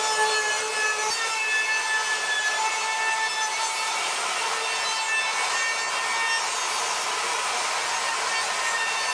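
Ryobi wood router running with a steady high-pitched whine as a Roman ogee bit cuts a decorative profile along the edge of a plywood door. The pitch wavers slightly as the bit is fed along the edge.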